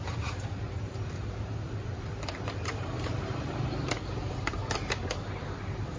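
Street ambience: a steady low rumble of traffic, with a run of sharp clicks and taps from handling containers at the stall in the second half.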